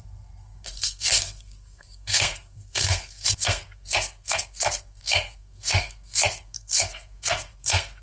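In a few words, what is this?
knife chopping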